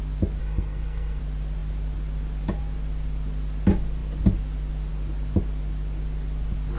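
Small sharp clicks and taps from a hook pick working the pins of a Medeco biaxial cylinder under a pry-bar tensioner. They come irregularly, roughly one a second, with the loudest about three and a half seconds in, over a steady low hum.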